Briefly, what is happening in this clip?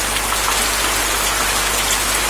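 Steady rain falling and pattering on surfaces, with now and then a sharper close drop or splash.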